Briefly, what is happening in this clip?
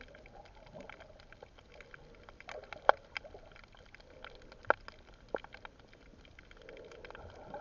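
Underwater sound picked up by a submerged camera over a shallow coral reef: muffled gurgling water with a steady hiss and scattered sharp clicks.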